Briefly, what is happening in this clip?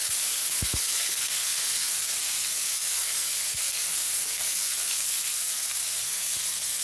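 Garlic and onion sizzling in hot oil in a pan, with a few sharp knocks of a wooden spatula against the pan.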